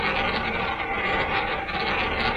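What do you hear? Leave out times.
Ball rolling around the track of a spinning double-zero roulette wheel: a steady, quiet whirr with faint small ticks.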